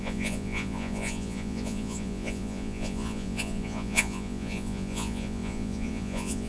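A person chewing a mouthful of sub sandwich with the mouth closed: soft wet mouth clicks and smacks scattered throughout, one sharper smack a little past halfway, over a steady low hum.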